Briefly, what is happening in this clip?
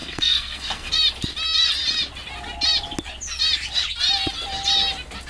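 A mixed flock of aviary finches, zebra finches among them, keeping up a dense chatter of many overlapping short, high chirps, with wings fluttering and sharp little clicks as birds fly and land among the perches.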